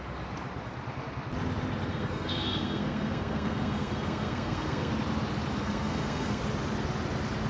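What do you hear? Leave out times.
Motorcycle engine running steadily as it rides through water covering the road, with a steady hiss of water and road noise over the engine hum.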